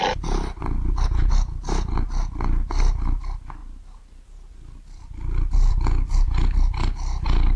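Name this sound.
big cat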